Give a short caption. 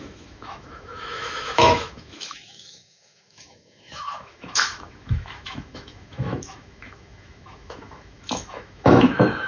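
Close-miked eating sounds: a man chewing octopus adobo and rice with wet mouth smacks and a sip from a glass. There are a few louder bursts.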